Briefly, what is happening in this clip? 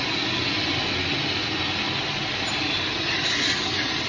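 Chicken and bell peppers sizzling steadily in a nonstick wok over a gas flame.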